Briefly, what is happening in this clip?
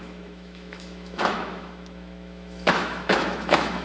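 Sharp thuds of boot heels striking a hard gym floor in drill steps, each ringing on in the big hall's echo.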